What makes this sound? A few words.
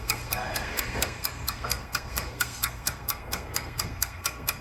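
kitchen timer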